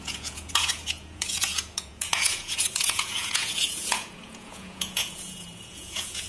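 Steel spoon scraping and clinking against a stainless steel mixer-grinder jar, scooping thick ground peanut chutney out into a steel bowl. It comes as an uneven run of scrapes and sharp knocks.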